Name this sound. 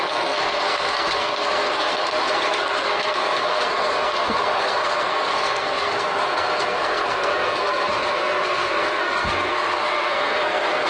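model train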